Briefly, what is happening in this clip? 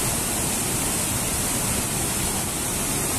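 Steady rush of a waterfall, an even hiss of falling water with no pauses.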